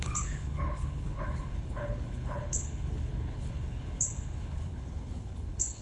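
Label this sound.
animal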